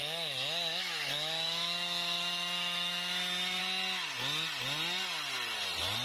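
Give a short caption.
Husqvarna 395 XP two-stroke chainsaw revved again and again.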